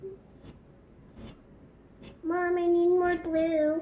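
A child's voice singing two held notes in the second half, the second a little lower than the first. A few faint taps come before it.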